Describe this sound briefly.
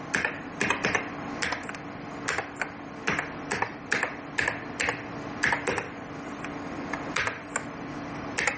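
Computer keyboard being typed on: single keystroke clicks in irregular bursts with short pauses between them, as a long web address is entered at a text console. A faint steady hum runs underneath.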